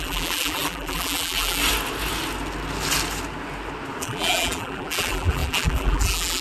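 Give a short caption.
Water running from a tap and splashing, as when fish are rinsed.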